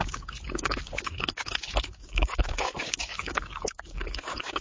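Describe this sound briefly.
Close-miked eating sounds sped up fivefold: chewing, mouth smacks and spoon scraping on a bowl run together into a fast, dense clatter of clicks.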